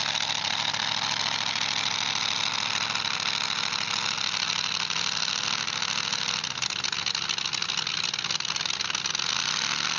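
Supercharged engine of a modified pull truck idling steadily as the truck creeps along; its note wavers briefly about six and a half seconds in, then settles back.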